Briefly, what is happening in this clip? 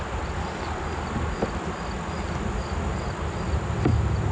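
Insects outdoors: a faint, regular high chirping typical of crickets over a low hum of honeybees around the open hive.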